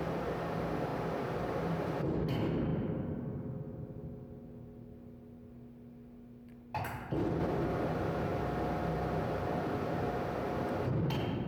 Sound effects > Other mechanisms, engines, machines
22 Ton Bridge Crane (up down horn and move)
I was alone at my place of work after everyone left, and decided to get some folly of the new 22 ton bridge crane they installed.
big, crane, echo, electric, equipment, factory, hoist, horn, industrial, machine, mechanical, metal, moveing, movement, rattle, tools